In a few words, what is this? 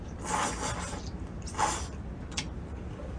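noodle slurping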